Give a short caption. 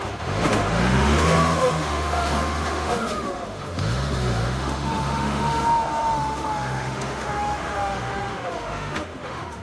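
Kubota M8540 tractor's four-cylinder diesel engine running under load while pushing soil with its front blade.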